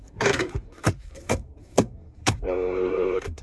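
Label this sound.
car controls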